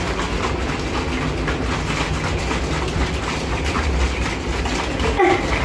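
Fizzy orange soda with salt in it sloshing faintly inside a plastic bottle as it is shaken by hand. Two short, sharp, louder sounds come near the end.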